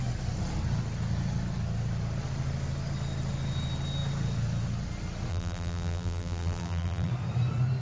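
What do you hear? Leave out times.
Karosa B961 articulated city bus heard from inside the passenger cabin while under way: a steady engine drone.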